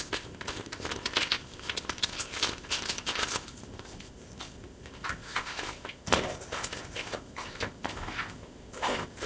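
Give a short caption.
Thin plastic food pouches crinkling irregularly as hands handle and open them.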